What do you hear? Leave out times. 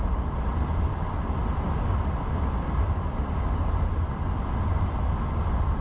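Steady cockpit noise of an Airbus A340-600 taxiing: a constant low rumble with a thin, steady hum on top.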